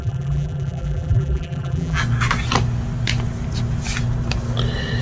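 Oracle cards being handled: a card laid down on the pile and the next one slid off the deck, with a few soft clicks and rustles of card stock between one and a half and two and a half seconds in.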